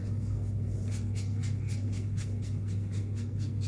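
A paintbrush stroking grey paint onto paper, quick short swishes about four a second, over a steady low electrical hum.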